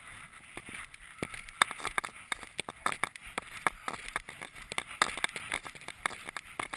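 Irregular crunches and clicks, several a second: footsteps on packed, icy snow, with knocks from the head-mounted camera being handled.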